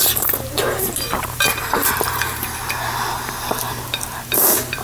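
Chopsticks clicking and scraping against a glass plate while the last noodles are scooped up, with slurping and chewing in between. One louder, short rush of noise comes near the end.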